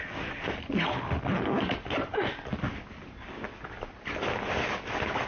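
Clothes and bag fabric rustling and scraping in irregular bursts as clothing is pushed and crammed into a full soft bag.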